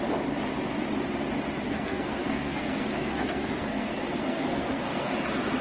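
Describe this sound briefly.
A steady rushing background noise, with scattered light clicks and taps from metal gutter sections and an end cap being handled and pressed together.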